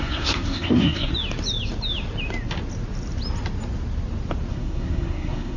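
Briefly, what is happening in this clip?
Small birds chirping.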